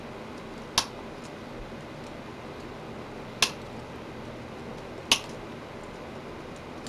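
Copper wire being snipped with cutters: three sharp, separate clicks a couple of seconds apart, over a steady background hiss.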